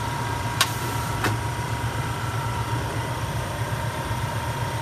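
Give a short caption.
Pizzametry automated pizza-making machine running with a steady mechanical hum.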